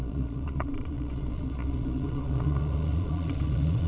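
Wake boat's engine running under power to pull a wake surfer up out of the water, its low steady note growing stronger about two and a half seconds in, with water rushing behind the hull.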